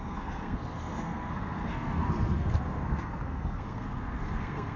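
Steady wind on the microphone mixed with the hum of cars on the highway bridge alongside, with a few faint clicks.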